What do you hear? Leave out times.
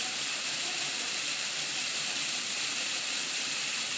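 Foam-jet fountain and water cascade running: a steady, high rush of splashing and falling water.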